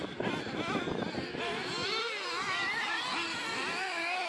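Several 1/8 scale radio-controlled racing buggies running around the track. Their high buzzing motors overlap, with the pitch constantly rising and falling as they accelerate and brake.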